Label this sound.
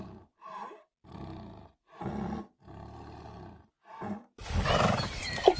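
lion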